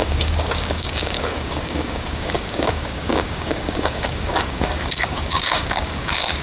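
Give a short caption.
A person chewing a mouthful of fried beef and papaya salad.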